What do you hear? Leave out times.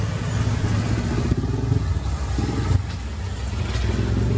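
A motor engine running continuously with a deep rumble, its pitch shifting up and down.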